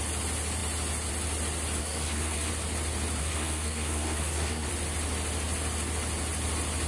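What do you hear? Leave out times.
Large band sawmill running steadily as it saws through a big trembesi (rain tree) log, a constant machine drone with a high hiss.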